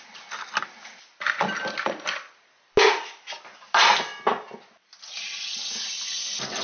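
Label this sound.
water tap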